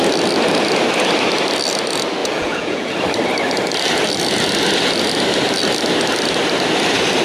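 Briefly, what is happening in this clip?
Surf breaking and washing up the beach, with steady wind rumbling on the microphone.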